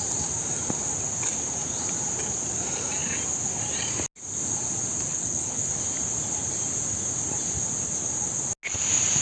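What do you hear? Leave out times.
Steady, faint, high-pitched insect chorus.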